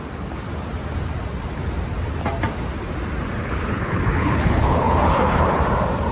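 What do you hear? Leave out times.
Steady low city traffic rumble, with one motor vehicle passing close.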